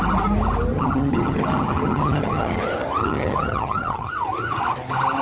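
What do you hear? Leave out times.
Police car siren warbling rapidly.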